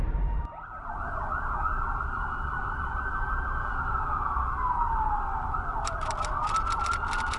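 Ambulance siren: a fast warbling yelp that gives way to a slow wail, falling in pitch and rising again. Near the end comes a quick run of sharp clicks.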